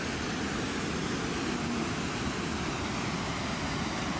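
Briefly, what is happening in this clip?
Steady rush of white water pouring over Brooks Falls and through the rapids below, with an abrupt change in its tone a few times.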